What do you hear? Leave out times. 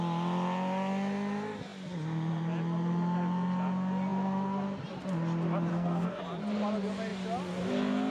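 Historic rally car's engine revving hard under full acceleration up a run of hairpins. Its pitch climbs and drops back again and again as it changes gear and lifts off for the bends.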